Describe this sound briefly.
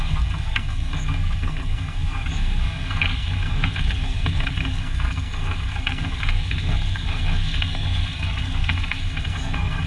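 Wind rushing over a microphone on a hang glider's wing in flight: a steady low rumble with frequent light ticks and rattles.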